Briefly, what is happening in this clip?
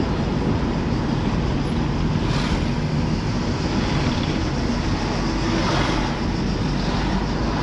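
Steady running rumble of a vehicle in motion.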